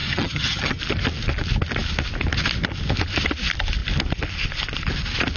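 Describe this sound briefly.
Snowmobile running through deep powder snow under heavy rumbling wind buffeting on the hood-mounted camera's microphone, with frequent sharp knocks and crackles.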